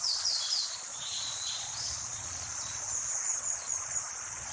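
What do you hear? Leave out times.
Birds chirping in short high calls over a faint, steady insect drone.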